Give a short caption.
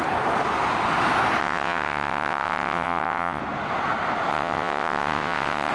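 Road traffic going by at speed: lorries and cars passing close below, a steady rush of tyre and engine noise that swells and eases as each vehicle passes.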